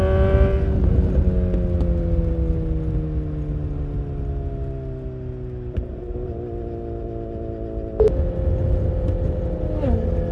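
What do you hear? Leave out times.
BMW S1000R's 999 cc inline-four with an Akrapovic full exhaust, heard from on the bike.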